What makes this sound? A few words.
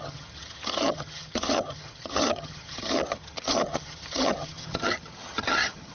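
knife chopping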